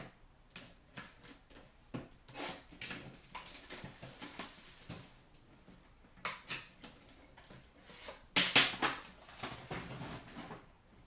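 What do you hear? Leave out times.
Hands opening and handling a hockey card box and its pack: cardboard and wrapper rustling and tearing, with many small clicks and taps as cards and packaging are handled and set down.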